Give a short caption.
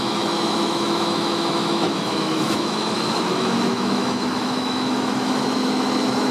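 Automated Lodal side-loader garbage truck's engine running while the truck stands at the curb.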